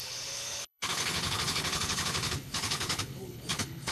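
Fast, even mechanical rattling, about a dozen pulses a second, in one run of over a second and then in short bursts, from the pump of a red hydraulic guided-bend tester pressing a weld test coupon. A steady hiss comes before it.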